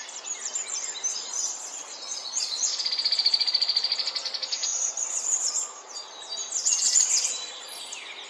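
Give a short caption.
Paper pattern being cut with scissors and handled, rustling and crinkling in uneven bursts.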